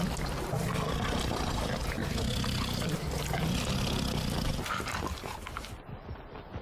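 Grizzly bear growling low and rough over a carcass, a steady rumble for about five seconds that then fades away.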